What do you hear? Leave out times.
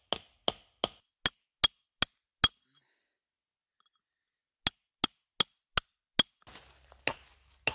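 Hammer striking a steel chisel set in a sandstone boulder.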